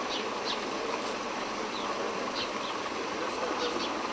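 Steady outdoor background noise with a faint constant hum and scattered short, high chirps.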